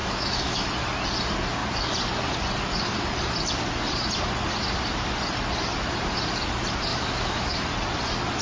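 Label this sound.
ambience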